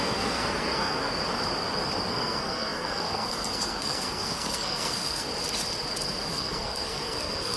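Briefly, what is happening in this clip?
Crickets singing in one unbroken high, steady trill over a faint background noise that slowly fades.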